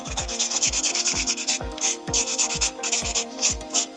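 Hand nail file rasping back and forth over a cured sculpted gel nail in quick, even strokes, about four or five a second.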